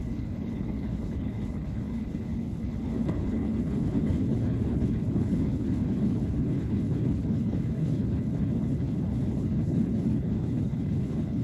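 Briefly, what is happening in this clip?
Boeing 737-700's CFM56-7B jet engines heard from inside the cabin during taxi, a steady low rumble with a faint steady whine.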